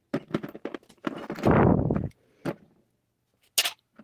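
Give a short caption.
Metal parts of a stripped butane stove burner and tools being handled: irregular clinks, knocks and scrapes, with a few louder clattering bursts.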